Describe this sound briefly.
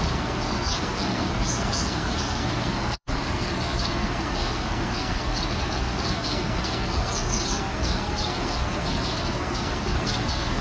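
Outdoor ambience of small birds chirping over a steady background hiss: many short, high chirps throughout.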